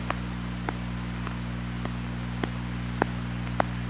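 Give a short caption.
Steady background hiss and low electrical hum of an old film soundtrack.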